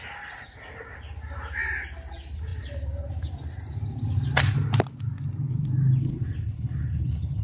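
Handling noise as a compact camera is fitted onto a small tripod grip, with two sharp clicks about four and a half seconds in, half a second apart. Birds chirp in the background.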